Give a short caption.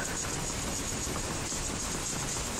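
Makeup brush blending eyeshadow on an eyelid: faint, quick, repeated soft brushing strokes.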